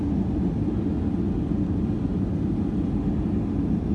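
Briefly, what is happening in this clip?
Cabin sound of a Boeing 737-800 landing: the CFM56 jet engines and rushing air make a loud steady roar.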